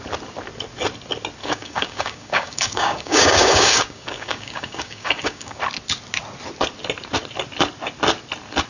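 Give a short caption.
A person eating spicy seafood jjambbong ramen: close, steady chewing with small wet clicks, broken by a few long, loud slurps of noodles.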